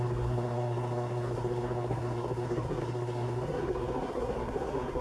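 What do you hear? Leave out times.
Steady low machine hum with a few faint, brief clicks.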